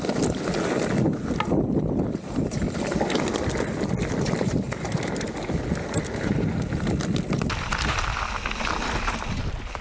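Wind buffeting the camera microphone on a fast mountain bike descent, with the tyres crunching over loose rock and gravel and the bike rattling and knocking over the bumps in many short clicks.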